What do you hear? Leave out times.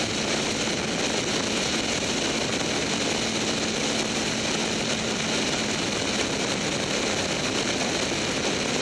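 In-flight drone of a Lancair 360's four-cylinder Lycoming 360 engine and propeller on approach to land, mixed with heavy rushing wind on a camera mounted outside under the wing. The noise is loud and steady throughout, with a faint hum underneath whose pitch shifts slightly a couple of times.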